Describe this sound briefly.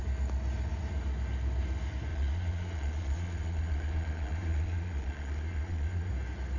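Union Pacific freight train rolling past: a steady rumble and rattle of freight cars on the rails.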